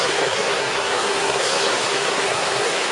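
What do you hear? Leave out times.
Ocean surf washing onto a rocky boulder shore: a steady rushing hiss of water that swells slightly now and then.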